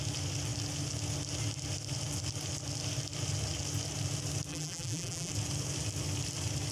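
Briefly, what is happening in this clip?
Steady low mechanical hum with a constant hiss over it.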